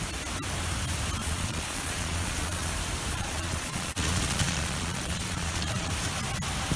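Heavy rain pouring down in a windy thunderstorm: a steady hiss, with a low rumble of wind on the microphone and a short gust near the end.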